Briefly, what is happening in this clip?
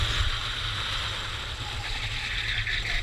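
Cadet racing kart engine running at race pace, its pitch rising and falling over and over as it speeds up and slows through corners, over a constant low rumble.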